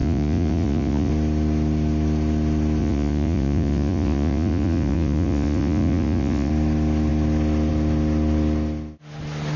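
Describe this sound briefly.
A boat's engine running steadily while the boat cruises along.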